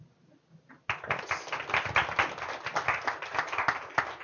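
Audience applauding, a dense patter of hand claps that starts about a second in and stops near the end.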